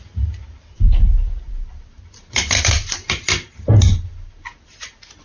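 Small piece of paper being folded and creased between the fingers: a soft bump, then a quick run of crisp crackles about two and a half seconds in and one more just after.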